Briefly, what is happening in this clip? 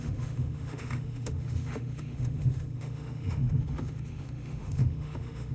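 Cloth and sponge scrubbing around the soapy tub of a top-loading washing machine, with frequent short knocks, scrapes and splashes over a steady low rumble.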